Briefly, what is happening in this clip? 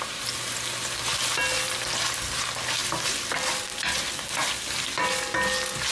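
Diced onion sizzling in hot olive oil in an enameled pot.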